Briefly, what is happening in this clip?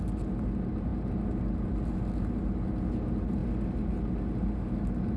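Solaris Urbino 18 III articulated bus's engine idling steadily, heard from inside the passenger compartment.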